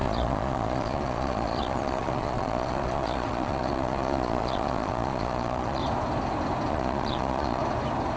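Steady jet engine rumble of a Boeing 787-9 Dreamliner flying low on approach with its landing gear down, heard from the ground as it moves away. A faint, short high chirp repeats about every second and a half.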